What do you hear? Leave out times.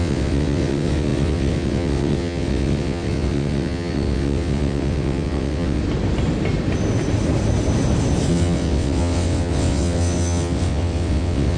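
Freight cars of a long mixed manifest train rolling past on a curve: a steady rumble of steel wheels on rail, with thin, high-pitched wheel-flange squeals coming and going.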